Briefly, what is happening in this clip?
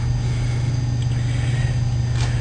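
A steady low hum, even in level, with faint scattered rustling above it.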